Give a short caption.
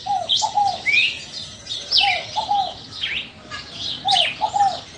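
Several birds calling and chirping at once.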